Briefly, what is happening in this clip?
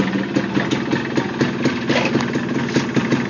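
1986 Yamaha RX100's two-stroke single-cylinder engine idling through its original exhaust.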